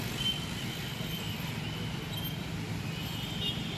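Steady road traffic noise, an unbroken low rumble of passing vehicles.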